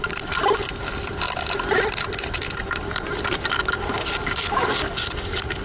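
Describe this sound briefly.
Dishes being washed by hand: ceramic bowls and a metal pot clinking and knocking against each other and the sink, in many short irregular clatters over a steady hum.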